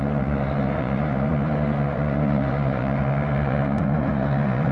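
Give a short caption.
Steady low engine drone with a constant hum, unchanging throughout.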